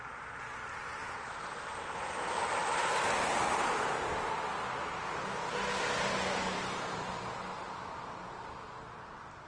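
Road traffic: a car passes by, its tyre noise swelling to a peak about three seconds in and fading. A second, quieter vehicle passes around six seconds in.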